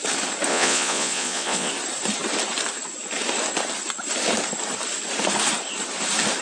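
Footsteps and the rustling and crackling of ferns and leafy undergrowth as people push through dense vegetation on foot, an uneven swishing with scattered snaps.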